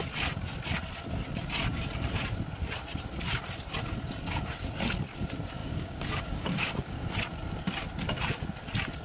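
A ladle scraping and knocking against a large cooking pot as cut potatoes are stirred into the masala, in short irregular strokes over a steady low rumble.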